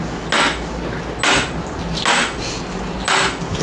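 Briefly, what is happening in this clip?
Large Chinese chess (xiangqi) pieces knocking down on a wooden board.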